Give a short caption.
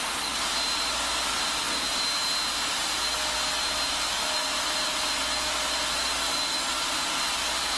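Corded electric drill running continuously as it bores a hole through thick steel without a pilot hole: a steady motor noise with a thin high whine held throughout.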